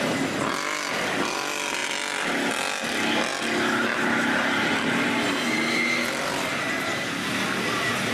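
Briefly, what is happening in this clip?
Chevrolet Silverado pickup engine revving hard while its spinning tires churn through a mud pit. The engine pitch rises and falls with the throttle throughout.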